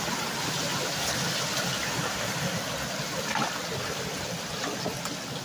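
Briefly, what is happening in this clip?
Steady hiss of water and light rain.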